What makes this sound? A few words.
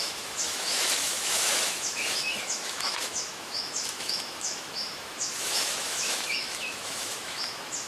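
footsteps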